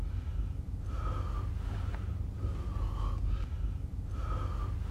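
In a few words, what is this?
breathing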